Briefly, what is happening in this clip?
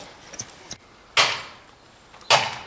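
Sharp knocks and clicks of knife-and-carcass work on a wooden table as camel meat is cut from the carcass.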